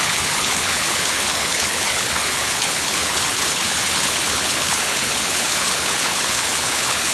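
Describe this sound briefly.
Steady rain falling.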